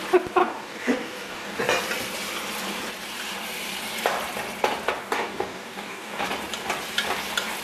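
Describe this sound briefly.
Chopped vegetables sizzling as they fry in a skillet, stirred with a wooden spatula that scrapes and clicks against the pan at irregular intervals.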